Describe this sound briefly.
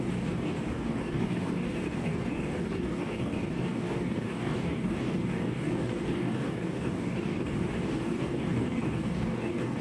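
Steady low hum of a radio-controlled scale model excavator running as it digs, with no separate knocks or changes.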